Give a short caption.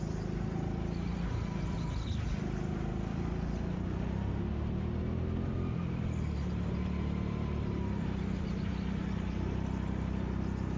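Go-kart engine running under throttle, heard from the driver's seat: a steady drone whose pitch rises and falls a little as the kart speeds up and slows for corners.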